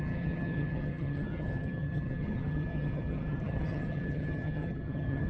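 Airliner's jet engines at takeoff power during the takeoff roll, heard inside the cabin: a loud, steady roar with deep rumble and a steady high whine.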